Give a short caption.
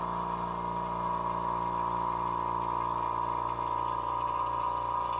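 Elitech SVP-7 two-stage, 7 CFM rotary vane vacuum pump running steadily as it pulls a vacuum on a small chamber.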